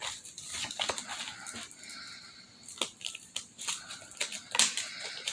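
A deck of reading cards being handled: soft paper rustling and scattered light clicks, with a quieter lull around the middle.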